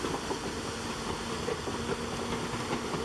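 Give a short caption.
An express train's passenger coaches running past at speed, a loud, steady noise of steel wheels on the rails.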